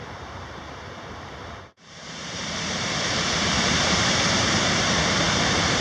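Water rushing at Paulina Creek's twin waterfalls: a steady, even rush that fades in loud after a brief dropout about one and a half seconds in. Before the dropout there is a fainter steady hiss.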